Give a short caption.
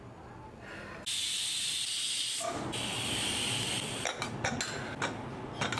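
Aluminium pressure cooker: a few sharp metal clicks of the lid.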